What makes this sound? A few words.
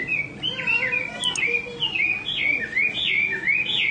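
hwamei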